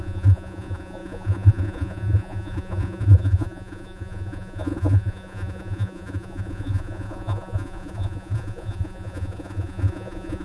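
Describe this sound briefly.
Toyota Land Cruiser on the move: a steady low rumble of engine and road noise.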